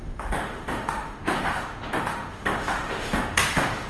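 Table tennis rally: the ball clicks off the paddles and the table in a steady run of hits, about two a second.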